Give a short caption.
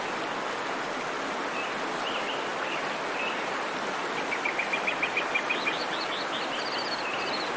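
Birds chirping in short quick series a few times, over a steady outdoor background hiss.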